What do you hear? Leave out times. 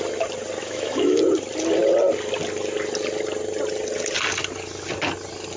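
A small motor running steadily with a low, even hum.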